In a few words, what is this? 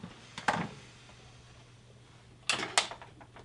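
sneeze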